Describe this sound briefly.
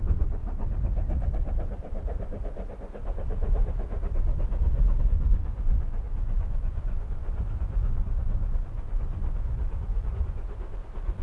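Wind rumbling on the microphone.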